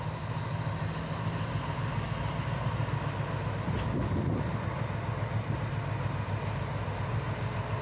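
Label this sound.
locomotive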